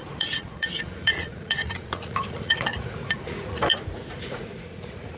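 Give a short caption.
Metal spoons clinking against ceramic plates and bowls while eating.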